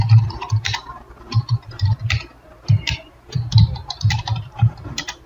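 Typing on a computer keyboard: an irregular run of keystrokes, each a click with a dull thump, in quick clusters with short pauses between them.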